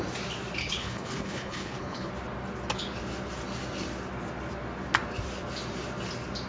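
Wooden rolling pin rolling out a small round of dough on a floured granite countertop: quiet, soft rubbing with a few faint clicks.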